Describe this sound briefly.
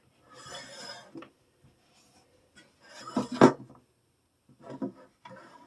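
Kitchenware being handled on a counter: a metal muffin tin set down, a plastic mixing bowl moved, and a spoon scraping biscuit batter.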